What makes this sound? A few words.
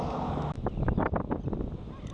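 wind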